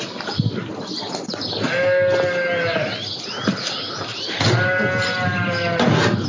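A sheep bleating twice, each call held for about a second. Small birds chirp in short rising notes in between.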